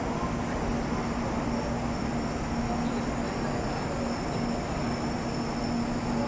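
N700A Shinkansen train standing at the platform, idling with a steady hum and a constant low drone, plus a faint high-pitched whine.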